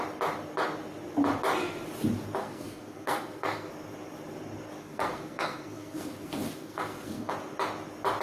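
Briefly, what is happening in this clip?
Chalk tapping and scraping on a chalkboard as words are written.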